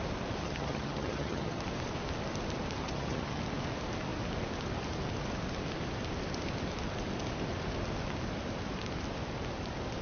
Winter time on the shore of lake Saimaa. Thawing ice combined with slushy rain caught by branches of overarching trees. Several calls of ravens and other unidentified birds (send me an email of you recognise it).
M/S recording (Schoeps rig). Post: Excerpting, EQing, slight Multiband Expansion. No overlay, no cut.